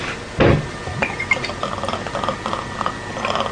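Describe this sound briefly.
A few light clicks and one sharp knock as the stainless steel frying pan and burner are handled.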